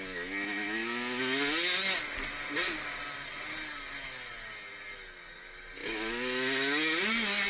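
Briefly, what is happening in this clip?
Kawasaki KX65 two-stroke single-cylinder dirt bike engine revving hard under way.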